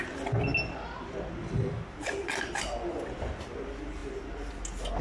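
Sharp plastic clicks and knocks from a large hand syringe being handled and emptied of old brake fluid into a metal drip tray, with a louder knock near the end.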